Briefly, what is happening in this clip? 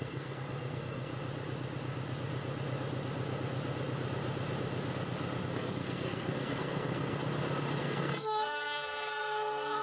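Two CC206 diesel-electric locomotives approaching at the head of a train, their engine drone growing steadily louder.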